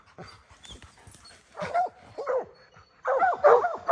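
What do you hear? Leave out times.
Plott hounds barking treed at a black bear up a tree.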